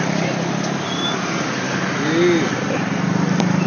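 A steady low motor hum, like an engine running nearby, with faint voices in the background and a single short click near the end.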